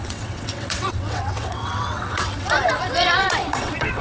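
Kids' voices calling out in the second half, with several sharp clicks or knocks, the loudest about two and a half seconds in.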